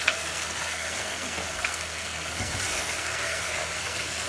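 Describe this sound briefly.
Fresh rice noodles sizzling as they are stir-fried in a hot wok with a wooden spatula.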